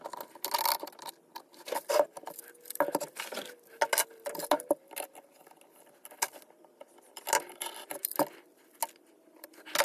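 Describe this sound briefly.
Light, irregular clicks, taps and small scrapes of small hard parts being handled and worked on, with no steady rhythm.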